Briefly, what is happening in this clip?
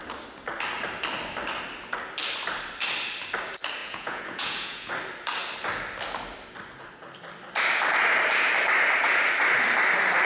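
Table tennis rally.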